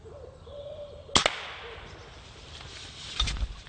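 A pigeon cooing faintly, then about a second and a half in a single sharp crack from a silenced, firearms-rated Theoben Rapid .20 air rifle firing, fading away over about a second. Near the end a low rumble sets in.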